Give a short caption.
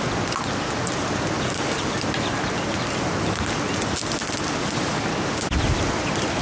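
Open wood fire crackling under a simmering pan: a steady hiss with scattered sharp pops.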